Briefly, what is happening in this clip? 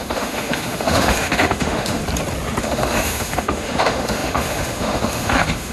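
Mountain bikes riding past one after another on a dirt trail, their tyres rolling and scrabbling over soil and leaf litter and the bikes rattling.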